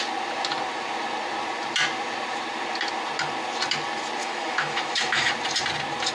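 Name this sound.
hand tools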